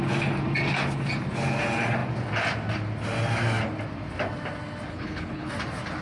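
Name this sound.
tow truck engine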